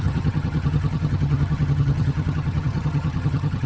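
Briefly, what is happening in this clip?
Motorcycle engine running as the bike rides off at low speed.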